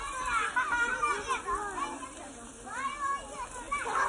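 Several children's voices talking and calling out at once, high-pitched and overlapping, as in a recording of children at play.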